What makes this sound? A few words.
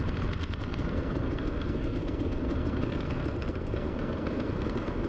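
dirt bike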